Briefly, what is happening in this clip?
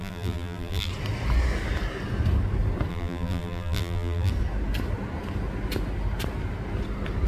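Low, uneven rumble of road traffic on a street, with a few sharp clicks spread through it.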